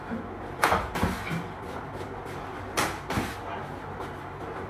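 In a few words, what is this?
arm strikes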